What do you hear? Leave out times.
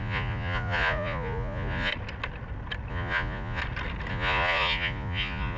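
Rustling of branches and scraping against tree bark as a cat is grabbed by the scruff and handled up in a tree.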